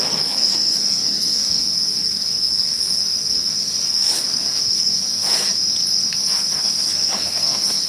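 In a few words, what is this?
insect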